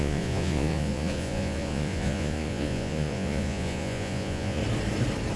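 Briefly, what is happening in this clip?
Steady engine and tyre drone heard inside the cabin of a Mitsubishi Pajero rolling slowly along a paved lane.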